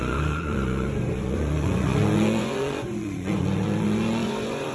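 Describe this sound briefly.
A car engine running steadily.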